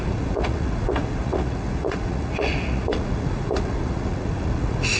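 Footsteps of a woman walking across a hard floor: sharp, evenly spaced clicks about two a second. There is a short hissing rustle in between and another just before the end.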